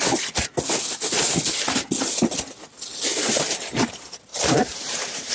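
Plastic bags crinkling and rustling in irregular bursts as bagged comic books are pulled from a cardboard box and handled.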